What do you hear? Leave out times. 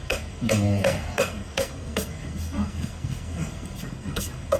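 Hand slapping and tapping a freshly sanded wooden cutting board to knock the sawdust off. About six sharp taps come in quick succession.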